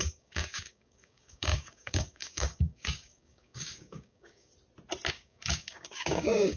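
Slime being squished and stretched by hand, giving irregular sharp clicks and pops.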